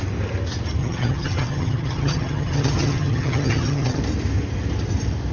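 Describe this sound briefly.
Slow freight train of welded-rail cars rolling past: a steady low rumble of wheels on the track.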